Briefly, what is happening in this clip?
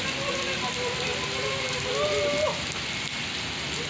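Heavy rain falling steadily on wet pavement, an even hiss.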